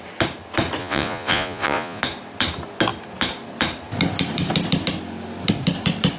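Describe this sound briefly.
Wooden mallet striking a chisel to strip bark from a tree stump.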